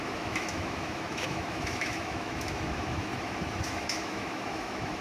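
Steady hum of a room fan, with a few light clicks and taps from hands and utensils handling the cake board and decorations.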